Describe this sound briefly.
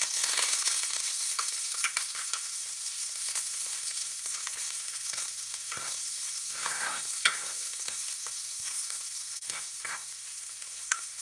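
Chopped onion and garlic frying in oil in a nonstick pan.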